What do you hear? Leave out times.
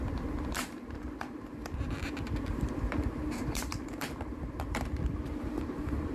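Clear plastic lid of a takeaway food tray being handled and pried off by hand: several sharp plastic clicks and snaps.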